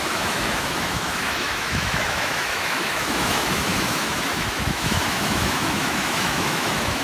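Small lake waves breaking and washing onto a pebble shore, a steady hiss, with wind rumbling on the microphone at times.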